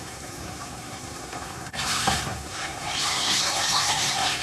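Wooden spoon stirring a flour-and-oil roux in a non-stick pot over low heat, rubbing against the pot with a light sizzle. The stirring starts about two seconds in and then goes on steadily.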